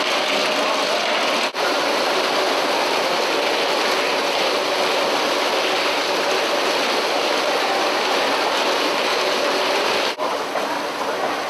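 Hundreds of plastic ball-pit balls clattering and bouncing down escalator steps, a dense continuous clatter. It breaks off for an instant about two seconds in and again near the end, and is a little quieter after that.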